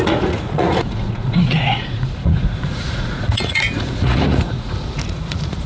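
A few sharp clinks and knocks of metal gear being handled, separated by short gaps.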